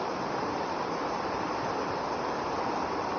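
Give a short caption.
Steady rushing of a fast mountain trout stream.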